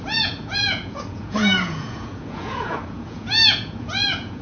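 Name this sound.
kitten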